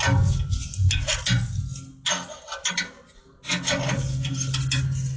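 Ratchet clicking in short, irregular runs as a bottoming tap is worked down the exhaust pipe's sensor bung, chasing the last threads at the bottom of the hole. A low steady hum comes in for about the last two seconds.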